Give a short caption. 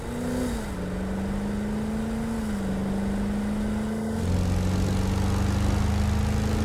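Porsche Cayenne Turbo E-Hybrid's twin-turbo V8 exhaust, running at a steady idle with several short revs, each a quick rise and fall in pitch.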